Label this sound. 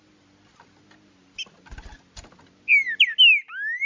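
songbird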